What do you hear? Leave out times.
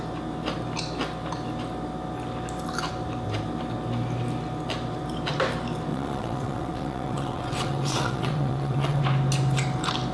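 Close-up eating sounds: a person chewing and crunching cooked vegetables (sweet potato leaves, long green beans, okra), with many small wet mouth clicks.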